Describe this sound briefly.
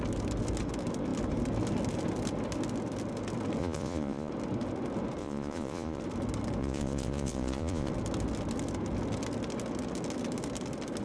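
A car driving with steady road and engine noise.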